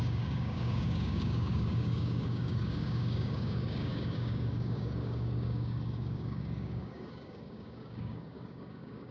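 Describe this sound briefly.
A BNSF diesel locomotive at the rear of a hopper-car freight train passing close by. Its engine runs as a loud steady drone.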